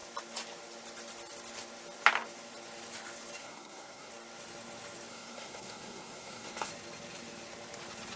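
Hands handling and rubbing along a cast-iron lathe bed: a few scattered metal knocks and clicks, the loudest about two seconds in, over a steady hiss and low hum.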